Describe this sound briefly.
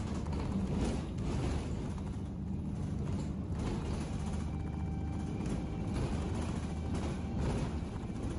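City bus engine running under way with its turbocharger whine, heard from inside the passenger cabin, with road noise and occasional knocks and rattles.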